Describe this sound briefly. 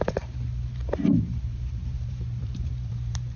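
A dwarf hamster moving through soft paper bedding: small scattered rustles and clicks.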